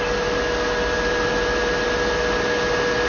Soundscapes > Indoors
Recorded from my iphone of a toner-based printer at work used to print labels. its printing clearance labels here